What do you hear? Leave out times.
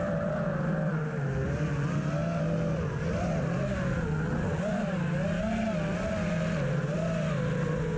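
EMAX Hawk 5 FPV quadcopter's brushless motors and propellers whining close to the onboard camera, their pitch rising and falling constantly with the throttle as it flies.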